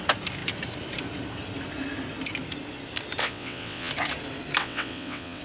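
Keys jangling in a series of light, irregular metallic clicks and jingles, over a steady low rumble.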